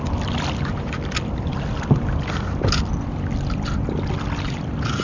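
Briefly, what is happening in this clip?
Wind rumbling on the microphone over water lapping and trickling against a plastic fishing kayak's hull, with scattered small knocks and a couple of brief splashy hisses.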